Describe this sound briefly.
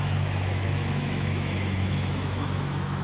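Street traffic: a steady background hum of cars.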